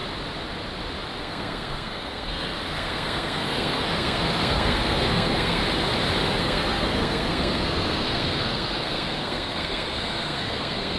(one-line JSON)
{"title": "龜灣鼻, Lüdao Township - sound of the waves", "date": "2014-10-31 10:12:00", "description": "On the coast, sound of the waves", "latitude": "22.64", "longitude": "121.49", "altitude": "11", "timezone": "Asia/Taipei"}